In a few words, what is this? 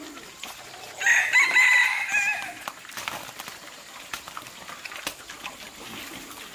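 rooster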